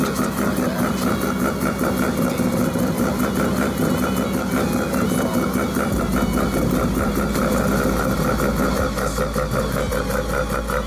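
Mazda RX-4's freshly rebuilt bridgeported rotary engine running steadily at idle on its first startup after the rebuild.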